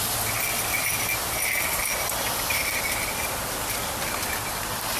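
Steady outdoor background hiss with a low hum, and faint high chirps that come and go every second or so.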